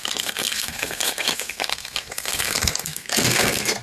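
Foil wrapper of a Panini Mosaic basketball card pack being torn open and crinkled, a dense run of irregular crackling that stops just before the end.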